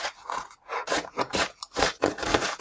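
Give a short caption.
Chef's knife chopping a peeled onion on a plastic cutting board.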